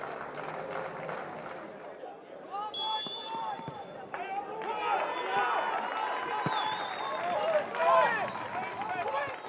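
Football match sound from the pitch and stands: voices calling and shouting over a light crowd murmur. A high whistle blast, held for over a second, sounds about three seconds in.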